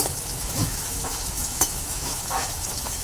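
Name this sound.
frying onions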